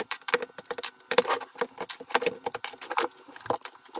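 Hands handling the cell modules of a lithium-ion battery pack and peeling off its plastic insulating sheets: a quick, irregular run of small clicks, crinkles and rattles.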